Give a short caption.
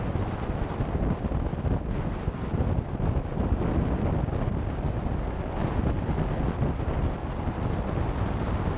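Heavy wind buffeting on the microphone of a camera mounted on a moving BMW motorcycle.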